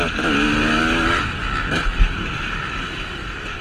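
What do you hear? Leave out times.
KTM 250 SX two-stroke motocross bike engine being ridden hard. It revs up with a rising pitch and drops off again several times as the rider opens and closes the throttle.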